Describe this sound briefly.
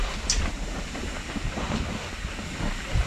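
Mountain bike riding down a dirt trail: wind rushing over the microphone, with tyre rumble and frequent knocks and rattles from the bike over bumps.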